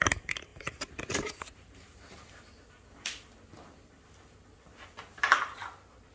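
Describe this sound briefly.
Wooden pegs and covers of a wooden dog puzzle board knocking and clicking as they are lifted and set back in place to hide treats. Scattered single knocks.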